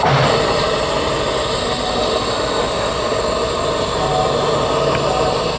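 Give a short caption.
Steady hissing from a stainless steel pot of chicken curry simmering over a gas burner.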